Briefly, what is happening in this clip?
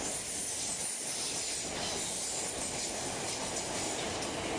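South Western Railway electric multiple unit running past on the curved platform line, a steady rumble of wheels on rail that swells and eases as the carriages go by, with a faint high wheel squeal above it.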